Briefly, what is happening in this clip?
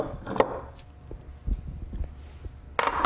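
Light metal clicks and clinks as steel core rods are pulled from a clamped aluminium soft-plastic injection mold.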